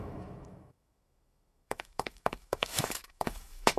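A quick run of sharp, unevenly spaced taps, about ten of them, starting about halfway through, after a fading tail of sound in the first second.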